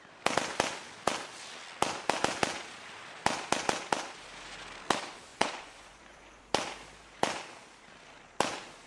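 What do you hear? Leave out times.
Firework battery firing a volley of shots: about twenty sharp launch bangs at irregular spacing, each trailed by a hiss as the stars with sparkling tails climb.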